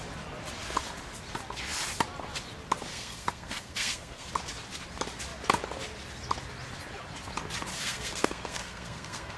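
Tennis rally: sharp pops of the racket striking the ball roughly once a second, with the players' shoes scuffing and sliding across the court between shots.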